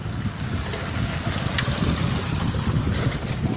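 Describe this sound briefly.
Bicycle riding over a concrete street.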